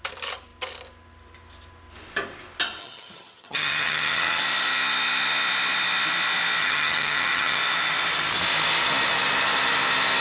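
A few sharp metal clinks, then about four seconds in a power tool starts and runs steadily at the seized bridge pivot pin, a little louder near the end.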